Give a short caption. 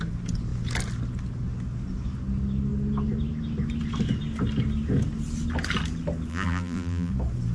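Water sloshing and splashing, with a few sharper splashes.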